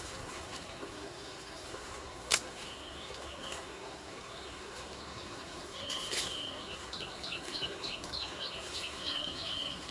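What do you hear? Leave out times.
Forest birds chirping in repeated runs of quick, high calls, several bouts in all. A few sharp clicks and knocks stand out.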